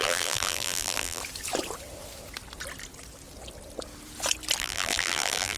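Muddy water splashing and sloshing as hands grope through it for a fish, in two spells, with a sharp click about four seconds in.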